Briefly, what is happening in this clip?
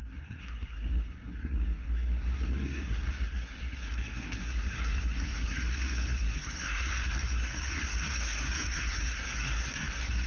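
Car driving on a wet country lane, heard from inside the cabin.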